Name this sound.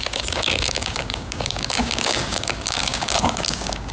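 dog chew wrapper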